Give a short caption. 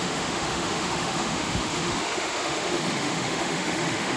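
Steady rushing of a shallow mountain stream flowing over and between mossy boulders.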